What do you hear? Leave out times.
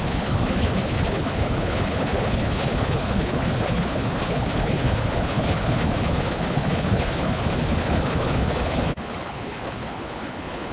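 Water rushing over a small concrete weir and churning into a rocky pool: a loud, steady rush.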